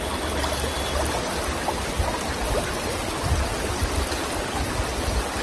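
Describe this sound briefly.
Shallow stream running steadily over rocks and gravel in a riffle. There is a low rumble underneath that swells now and then.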